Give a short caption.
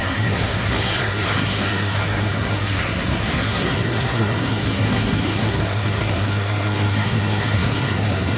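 Union Pacific freight train passing: hopper cars roll by with steady wheel-on-rail noise.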